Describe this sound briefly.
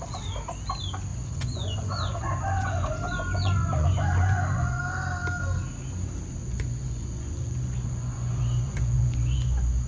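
Domestic chickens clucking.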